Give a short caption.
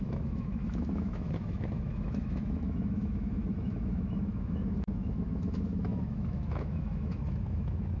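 Four-wheeler's engine running steadily under way, with scattered sharp knocks and clatters through it.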